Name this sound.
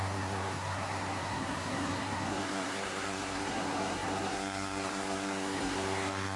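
paramotor engine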